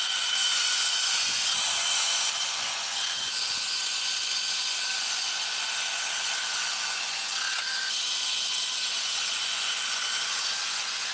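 Festool Domino XL DF 700 joiner running steadily with a high motor whine while it cuts mortises for loose-tenon domino joints. The whine shifts in pitch slightly about four and again about eight seconds in.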